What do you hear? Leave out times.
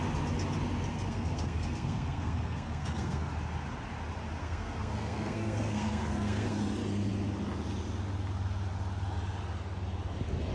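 Road traffic: a steady noise of cars and heavier vehicles running on a highway, with the engine hum of passing vehicles rising and falling.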